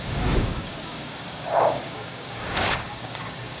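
A cardboard sewing pattern being handled and slid off quilted fabric on a cutting mat: rustling and scraping, with a sharp tap about three seconds in.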